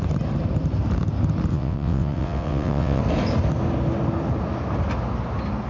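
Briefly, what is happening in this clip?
Steady low rumble of a bicycle ride along a sidewalk beside road traffic.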